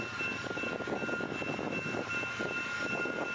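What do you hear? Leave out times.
BNSF freight train's diesel locomotives working as the train pulls away, a steady rumble.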